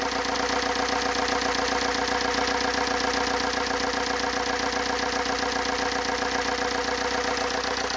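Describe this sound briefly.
2014 VW Amarok's 2.0-litre twin-turbo four-cylinder diesel idling steadily at about 1000 rpm.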